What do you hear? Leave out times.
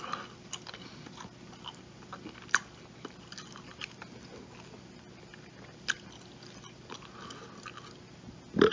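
Close-up chewing of a bacon cheeseburger, with soft wet mouth clicks, some crunching and swallowing.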